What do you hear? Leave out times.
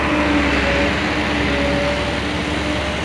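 Heavy diesel traffic on a steep hill road: a big bus and trucks running past, their engine note drifting up and down over heavy tyre and road noise.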